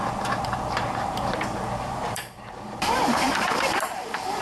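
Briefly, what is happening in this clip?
Cable plugs (HDMI and Ethernet connectors) handled and pushed into their sockets: small plastic clicks and rubbing over a steady background hum, with a few sharp clicks.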